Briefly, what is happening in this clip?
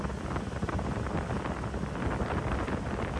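Heavy wind buffeting the microphone over a steady low motor rumble, which keeps going without a break.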